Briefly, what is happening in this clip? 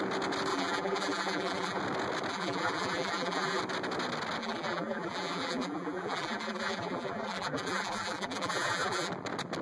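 Polaris RZR 900 XP side-by-side's twin-cylinder engine running under load on sand, its pitch rising and falling several times as the throttle changes, under heavy wind noise on the microphone.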